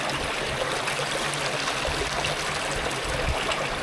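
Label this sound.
stream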